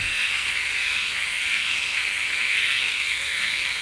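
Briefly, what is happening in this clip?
Flawless Legs battery-powered electric leg shaver running with a steady high-pitched whir.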